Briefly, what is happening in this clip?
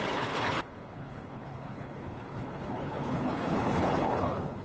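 A string of outdoor recordings cut one after another. First a steady low hum of vehicle engines.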